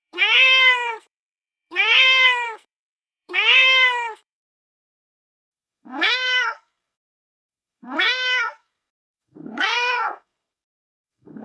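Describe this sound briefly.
Domestic cat meows played back one after another from a cat-sounds app.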